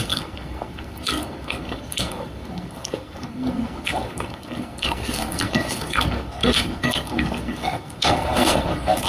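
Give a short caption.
Close-miked eating: chewing rice and fried hilsa fish eaten by hand, with wet mouth sounds and many irregular sharp lip smacks.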